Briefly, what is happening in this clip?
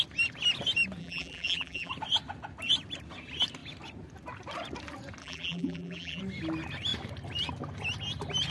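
A flock of ducklings peeping: many short, high-pitched calls, one after another and overlapping.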